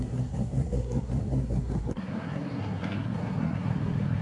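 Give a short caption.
A high-performance car engine idling with a fast, even exhaust pulse. After a sudden change.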